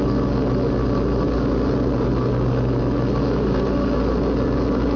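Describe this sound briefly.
Riding lawn mower's engine running loud and steady while cutting grass.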